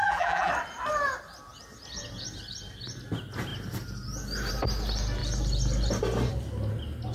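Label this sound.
birds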